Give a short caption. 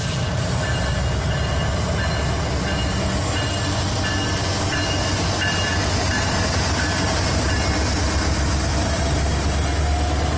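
Norfolk Southern diesel locomotives of an intermodal freight train passing at close range: a steady, loud, deep engine rumble.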